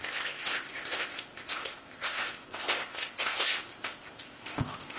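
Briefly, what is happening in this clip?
Plastic packaging bag rustling and crinkling in irregular bursts as parts are unwrapped by hand, with a few knocks of flat panels set down.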